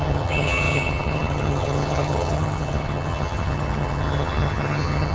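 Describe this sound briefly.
City street ambience: steady low traffic rumble from cars and motorbikes.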